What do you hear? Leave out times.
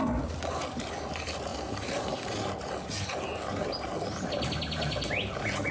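A cow being hand-milked: repeated squirts of milk hissing into a metal pail that is already partly full of milk.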